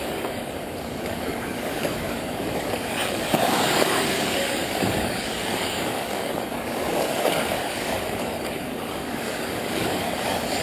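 Ice hockey play close to the goal: skates scraping across the ice under a steady rushing wash of rink noise, with a few sharp clacks of sticks and puck.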